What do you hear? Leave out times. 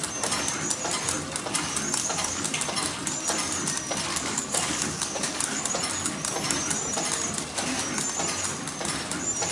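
PFM Hurricane packaging machine with an Etipack Whizzy labeller running.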